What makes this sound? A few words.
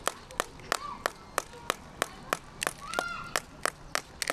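hammer on eggshell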